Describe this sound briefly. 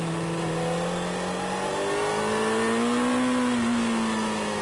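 Sport motorcycle engine heard from on board during a track lap: the revs fall as the rider slows for a corner, hold low and steady through a long leaned-over bend.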